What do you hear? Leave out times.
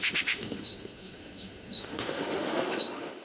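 Black-billed magpies chattering in harsh, rapid rattles.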